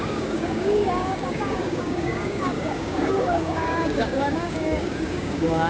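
Mostly speech: scattered voices of people talking at a pool over a steady rushing background noise.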